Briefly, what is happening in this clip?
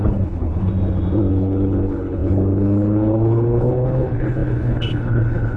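Suzuki Hayabusa's inline-four engine under way in traffic.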